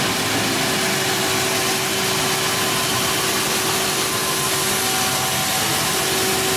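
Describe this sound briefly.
Wravor WRC 1000 horizontal band sawmill cutting lengthwise through a log: the band blade makes a steady sawing noise in the wood over the hum of the machine's motors.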